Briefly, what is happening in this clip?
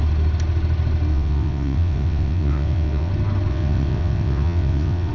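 Isuzu Erga city bus heard from inside while driving: the diesel engine and drivetrain rumble low and steady.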